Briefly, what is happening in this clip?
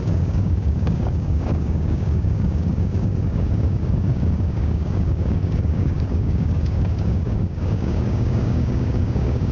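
A vehicle's engine running steadily, heard from inside the cab with wind and road noise; its pitch rises and falls slightly as it drives.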